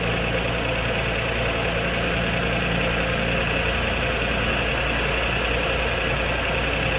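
Electric motor and gear drive of a powered bead roller running steadily with an even hum and whine, feeding sheet metal between the rolls to press a step (offset bead) into the panel.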